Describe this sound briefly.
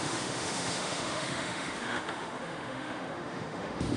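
Road traffic and wind noise on a bridge.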